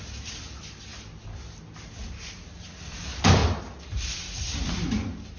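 Small paint roller rolling over a wall, a faint rasping hiss with the strokes, with one sharp thump about three seconds in.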